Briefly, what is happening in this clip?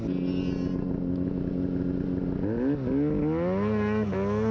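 Arctic Cat Alpha One mountain snowmobile's two-stroke engine revving hard through deep powder, its pitch rising and falling over and over.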